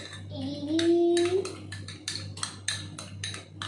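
Kitchen clatter: quick, irregular clicks and light clinks, about three or four a second, over a steady low hum. About half a second in, a single drawn-out voice-like call rises slightly and holds for about a second.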